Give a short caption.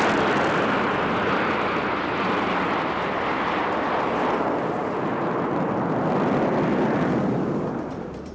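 Jet engines of the Red Arrows' BAE Hawk trainers as the formation flies past.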